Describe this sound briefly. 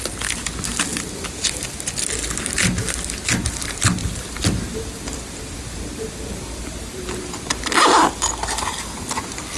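Soft modelling clay handled by hand, peeled away from a plastic mold and pressed into a tray of slime and foam beads: irregular sticky crackles and clicks.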